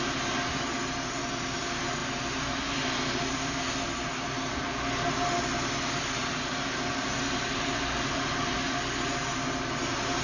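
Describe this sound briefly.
Gas heating torch burning with a steady hiss as its flame heats a bent steel pipe red hot for straightening, over a steady machinery hum.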